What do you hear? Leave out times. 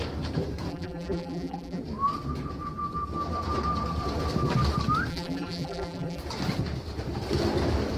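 Racing pigeons cooing in a loft.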